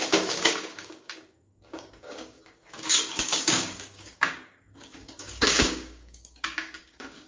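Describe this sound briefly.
Pliers snapping and crunching the thin wooden sticks of a bird trap, with the stick cage rattling as it is pulled apart.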